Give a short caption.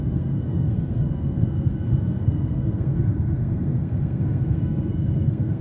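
Jet airliner in flight, heard from a cabin window seat over the wing: a steady low roar of engines and airflow, with a few thin, steady whining tones on top.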